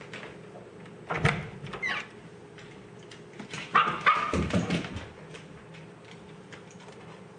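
Husky puppy barking and yipping in short bursts, a pair about a second in and a longer run around the middle: warning barks as it guards the closet where the dog food is kept.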